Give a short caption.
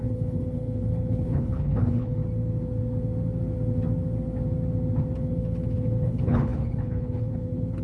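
Sumitomo SH210 hydraulic excavator running under load, heard from the operator's cab: a steady diesel engine note with a constant whine over it, broken by frequent short knocks and clunks as the bucket digs and scrapes the soil.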